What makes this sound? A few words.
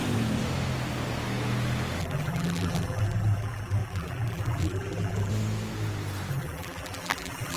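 motorcycle exhaust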